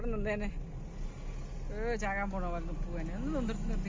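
Car engine and road noise heard from inside the cabin while driving in town traffic, a steady low drone. A high-pitched voice speaks short words over it, saying "mango" near the end.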